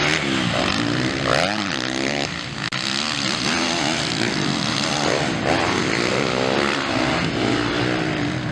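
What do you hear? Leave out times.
Motocross bike engines racing on a dirt track, several of them revving hard, their pitch climbing and dropping again and again as the riders accelerate, shift and back off through the turns and jumps.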